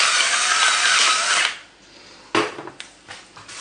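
Electric pepper mill grinding pepper steadily, stopping abruptly a little under two seconds in. A few light clicks and knocks follow, the loudest about two and a half seconds in.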